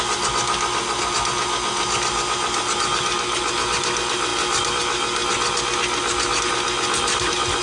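KitchenAid Classic Plus tilt-head stand mixer running at a steady speed: an even motor whine as the beater churns banana bread batter in the metal bowl.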